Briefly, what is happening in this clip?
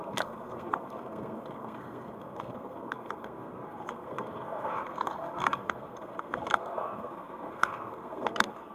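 Steady road and engine noise heard from inside a moving car.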